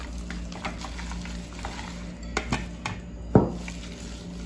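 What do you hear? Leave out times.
Gloved hand rubbing and squelching spice marinade into raw chicken pieces in a stainless steel tray, with a few sharp knocks of the chicken and hand against the metal tray, over a steady low hum.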